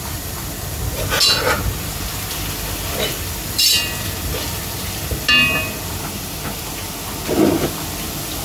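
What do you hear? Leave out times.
Light clinks and knocks of a utensil on cookware.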